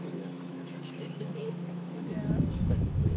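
A steady run of short, high, repeated chirps, typical of insects, over a low steady hum. About two seconds in, a loud low rumble comes in and covers the hum.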